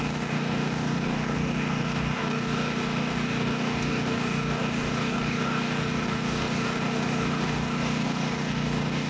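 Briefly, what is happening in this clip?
A small engine running at a steady, unchanging speed, a constant drone.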